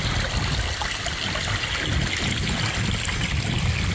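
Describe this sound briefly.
Shallow water trickling over boggy grass and moss.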